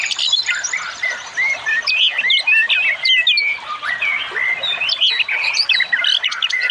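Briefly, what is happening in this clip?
Dense chorus of wild songbirds, many overlapping chirps, twitters and trills.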